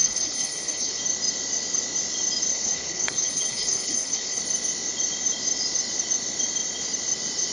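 Steady, high chorus of night insects in the rainforest, with a thin steady whine running under it and a single faint tick about three seconds in.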